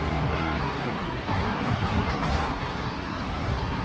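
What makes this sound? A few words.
traffic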